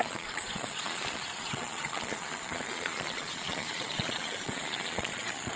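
Stormwater runoff flowing down a shallow grassy roadside ditch: a steady rush of water with many small splashes and gurgles.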